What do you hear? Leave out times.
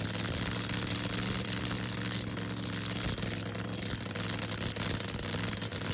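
Supercharged alcohol-burning Pro Mod sand drag car's V8 running loud and steady at idle.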